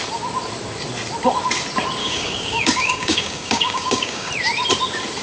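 Birds calling: short repeated notes and a few curving whistles. Several sharp snaps and crackles of dry brush are the loudest sounds, as someone pushes through the undergrowth.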